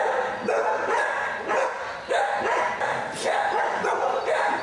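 Several shelter dogs in wire kennel runs barking and yipping, short barks overlapping several times a second without a break.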